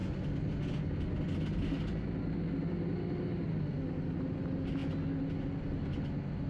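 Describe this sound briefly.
Wright StreetLite single-deck bus heard from inside the passenger saloon while under way.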